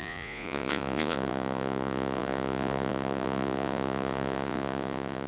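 DJI Air 2S quadcopter's propellers spinning up, their whine rising in pitch, then settling into a steady buzz as it lifts off and climbs. Two sharp clicks about half a second in.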